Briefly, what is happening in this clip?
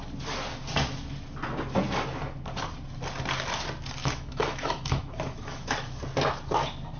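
Shrink wrap crinkling and tearing as a sealed hobby box of trading cards is cut open and its packs handled.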